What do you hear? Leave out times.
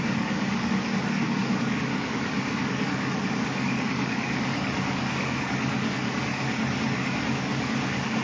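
Suzuki GS500F's air-cooled parallel-twin engine idling steadily, with no revving.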